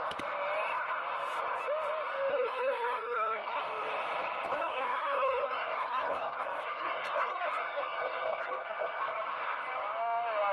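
CB radio receiver's speaker putting out steady, narrow-band static with heterodyne whistles and warbling tones gliding up and down over it, including one long falling whistle about two seconds in.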